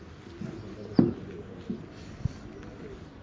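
Doves cooing repeatedly in low, arching coos. A single sharp knock about a second in is louder than the cooing, with a couple of fainter knocks later.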